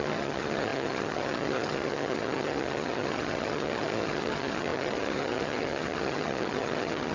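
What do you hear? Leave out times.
River rapids rushing over and around granite boulders: a steady, even rush of white water.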